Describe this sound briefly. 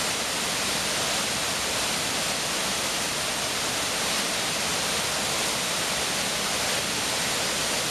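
Waterfall on a rainforest creek, a loud, steady rush of falling water.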